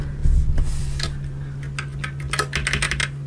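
Computer keyboard and mouse clicks: a scattered run of short, light clicks, some in quick little clusters, over a low steady hum.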